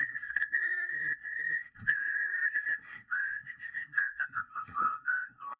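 Someone whistling a tune as one clear, wavering note that drifts lower toward the end, over a run of light, irregular clicks and taps.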